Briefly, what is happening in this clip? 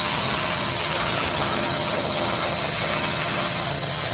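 Diesel engine of a pulling tractor at full throttle as it pulls the weight-transfer sled off the line.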